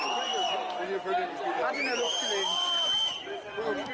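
Two shrill whistle blasts, each rising briefly and then held: a short one at the start and a longer one of about a second and a half in the middle. Crowd chatter and voices run underneath.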